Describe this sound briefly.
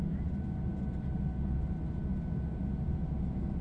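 A passenger ferry's engines running steadily under way: a heavy low rumble with a few steady whining tones above it.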